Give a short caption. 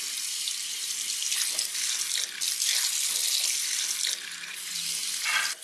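Water running from a tap into a sink while hands are washed under it.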